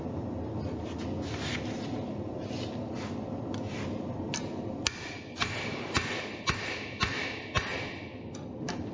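Hammer blows on red-hot steel pressed onto a grooved texturing tool on the anvil. Lighter strikes come first, then about seven heavy blows roughly two a second, each leaving a brief metallic ring. A steady rushing noise runs underneath.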